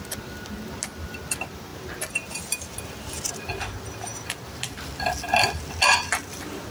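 A small parrot's beak pecking at food crumbs on a ceramic plate: faint, irregular light taps, the loudest a sharp click about five and a half seconds in.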